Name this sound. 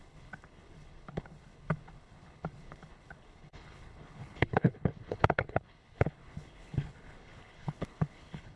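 water splashing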